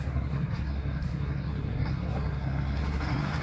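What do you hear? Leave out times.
A motor idling steadily.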